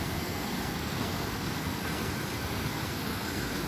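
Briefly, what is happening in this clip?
Turbulent mountain river rushing over boulders and down small cascades of white water, a steady, unbroken rush of water.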